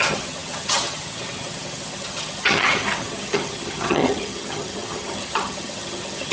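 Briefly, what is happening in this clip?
Scattered light clicks and knocks of plastic motorcycle fairing panels and their fasteners being handled and fitted by hand, coming at irregular intervals.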